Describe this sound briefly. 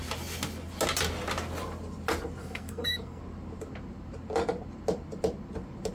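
Metal multimeter probe tips tapping and scraping on N-scale model railway rails: irregular small clicks as the tips are set down on rail after rail to check that the cut rail gaps are electrically open. A steady low hum runs underneath.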